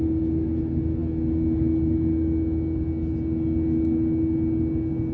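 Jet airliner's turbofan engines and airflow heard from inside the cabin during the climb after take-off: a steady loud rushing noise with a constant droning hum.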